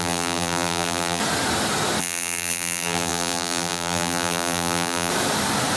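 Steady noise of running CNC router shop machinery, with a short, loud hiss of compressed air about two seconds in, lasting under a second.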